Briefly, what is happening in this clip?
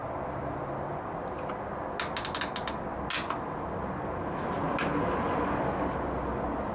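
Plastic ratchet clicks of a one-handed bar clamp's trigger as it squeezes a metal end fitting into a turned walnut tube, pressing the hardware home.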